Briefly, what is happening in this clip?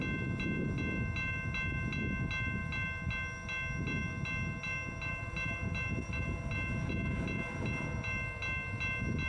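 Level-crossing warning bell ringing in fast, even strikes.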